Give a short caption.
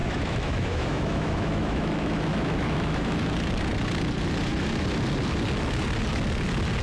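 Racing kart engines running on track, their engine note rising and falling with speed, with some wind noise on the microphone.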